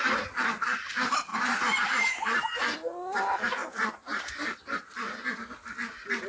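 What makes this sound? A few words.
geese and ducks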